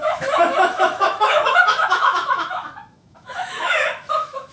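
A man laughing in rapid, rhythmic, cackling pulses, breaking off briefly about three seconds in and then laughing again.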